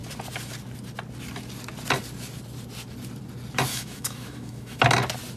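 Loose paper scraps being handled and laid on an open book page: three short rustles, the last and loudest about five seconds in, over a steady low hum.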